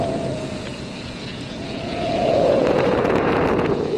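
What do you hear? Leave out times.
Aerotow: wind rushing over the microphone, with the tow plane's engine droning at a steady high pitch.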